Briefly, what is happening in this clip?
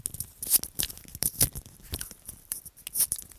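ASMR hand sounds right up against a sensitive microphone.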